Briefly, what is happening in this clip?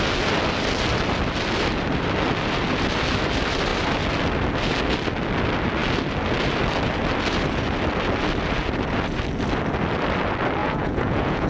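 Wind rushing loudly over the microphone of a front-seat camera on the Fahrenheit steel roller coaster, with the train running along its track beneath, in a continuous, unbroken noise.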